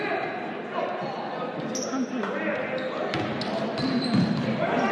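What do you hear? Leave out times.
Voices calling out in an echoing gymnasium, with a basketball bouncing on the hardwood floor and scattered sharp knocks.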